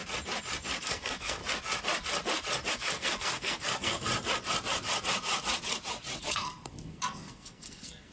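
Hand saw cutting through a cork branch in quick, even back-and-forth strokes. The sawing stops about six seconds in, followed by a few light knocks.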